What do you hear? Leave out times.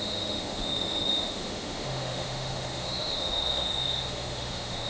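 Night insects trilling steadily at a high pitch over a faint low hum.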